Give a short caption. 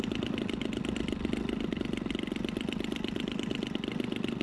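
Radio-controlled model airplane engine running steadily.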